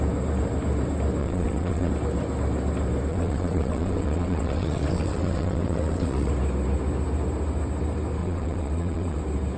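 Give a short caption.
Hotpoint WD860 washer-dryer spinning its drum.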